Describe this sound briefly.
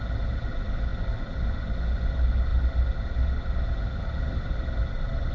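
Car driving, heard through a dashboard camera inside the cabin: a steady low rumble of engine and road noise, with a few faint steady high tones over it.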